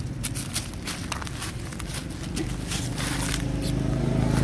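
Dry leaf litter crackling and crunching underfoot, with many short sharp clicks. In the second half a low steady hum comes up underneath.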